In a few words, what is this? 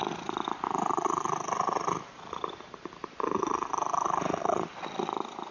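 cat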